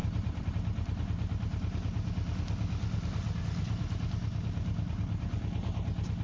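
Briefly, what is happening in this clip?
Motorcycle engine running steadily, heard close up, with an even firing rhythm and no change in pitch.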